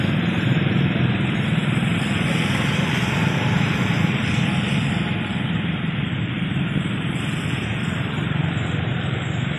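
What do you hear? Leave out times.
Distant motor vehicle on a road.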